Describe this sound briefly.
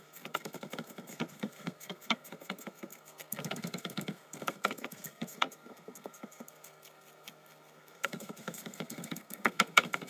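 Small glass measuring cup pressing graham cracker crumbs into a glass pie dish.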